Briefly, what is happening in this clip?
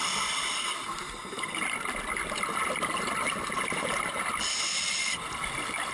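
Underwater sound heard through a dive camera's housing: a scuba diver's regulator breathing.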